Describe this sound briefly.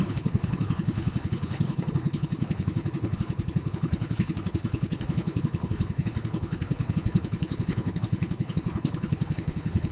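Outrigger fishing boat's (bangka's) engine running steadily with a fast, even pulse.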